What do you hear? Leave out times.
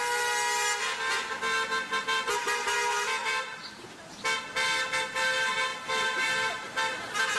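Several car horns honking at once, held nearly without a break as a convoy of cars drives past.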